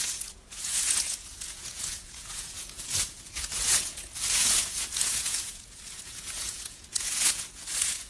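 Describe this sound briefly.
Dry pine needles and forest litter rustling and crackling as a hand brushes them aside to uncover a mushroom, in an irregular string of short scrapes.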